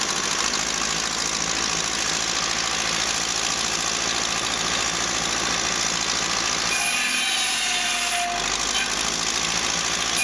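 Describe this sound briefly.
Ferguson TED20 tractor running steadily, driving a Ferguson saw bench's circular blade at about 1300 rpm.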